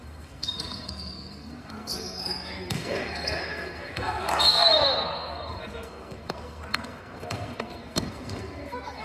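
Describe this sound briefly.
Basketball game in a gymnasium: a ball bouncing on a hardwood floor, sneakers squeaking, and players calling out, all echoing in the large hall.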